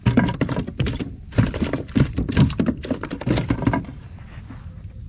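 A small bass flopping on a plastic kayak deck and measuring board: a quick run of slaps and thumps that stops about four seconds in.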